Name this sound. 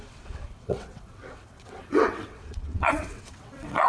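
dog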